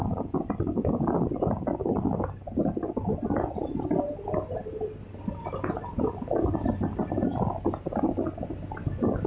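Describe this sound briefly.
Excavator heard from the operator's cab: the diesel engine runs with a steady low hum under dense, irregular rattling and clattering from the hydraulics and linkage as the bucket works and trims a gravel slope.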